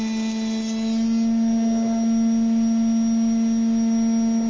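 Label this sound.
router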